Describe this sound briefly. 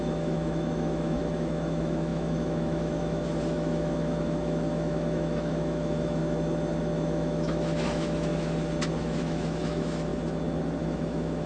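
A steady electrical hum.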